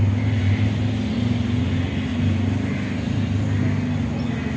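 A steady low engine drone with a light hiss, holding one even pitch.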